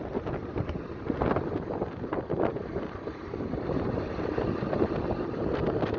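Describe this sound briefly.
Wind buffeting the microphone: a steady rushing noise with irregular gusts.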